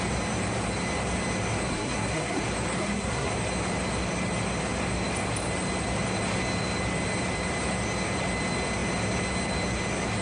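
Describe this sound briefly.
Steady, loud machine noise with a constant low hum and a faint high whine, unchanging throughout.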